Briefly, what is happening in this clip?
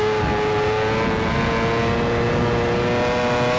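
Yamaha R6 inline-four sportbike engine running hard at high revs on track.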